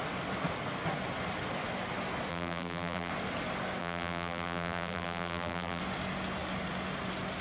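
Steady vehicle noise: an even rumble with a constant low hum running underneath, no change in pitch or loudness.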